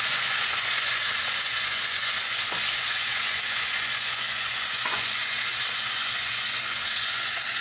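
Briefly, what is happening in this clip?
Seasoned bone-in pork chops sizzling steadily in hot olive oil in a skillet as they brown.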